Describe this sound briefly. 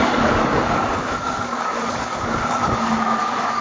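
Intermodal freight train of trailer-carrying wagons approaching and passing close by on the rails.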